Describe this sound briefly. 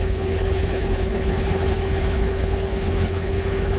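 Car driving along a paved road, heard from inside: a loud steady rumble of engine and tyres with a steady whine that rises slightly.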